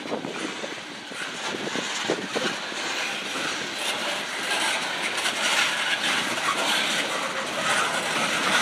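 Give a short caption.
A freight train of tank cars rolling past, its steel wheels clattering on the rails in a continuous noise that swells and fades as the cars go by.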